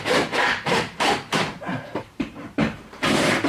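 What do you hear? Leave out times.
A cut piece of tin roofing sheet scraping and rubbing against the wall in a run of short strokes as it is worked into place for fitting.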